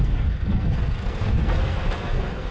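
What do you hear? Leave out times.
Off-road vehicle crawling slowly over rock, its engine a low rumble at low revs.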